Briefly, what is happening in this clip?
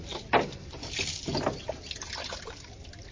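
A wet cast net being hauled into a wooden boat and laid down on the deck: irregular knocks and rattles of the net and its weights against the planks, with water dripping and splashing.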